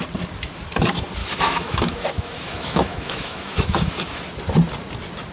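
Hard plastic engine cover being set down and pressed onto its mounts: a series of about five sharp plastic knocks and clicks, roughly a second apart.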